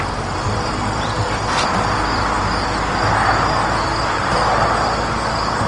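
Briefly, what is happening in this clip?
Crickets chirping in a steady high, evenly pulsing trill.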